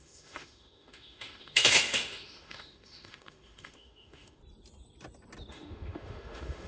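Metal gate swinging shut with a loud clang about one and a half seconds in, among lighter scattered clicks and scuffs.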